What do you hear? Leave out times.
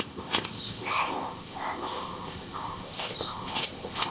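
Close-up chewing and crunching of raw green chillies and raw cucumber: crisp crunches and mouth clicks.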